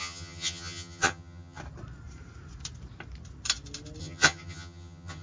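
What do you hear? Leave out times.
A few sharp, faint clicks.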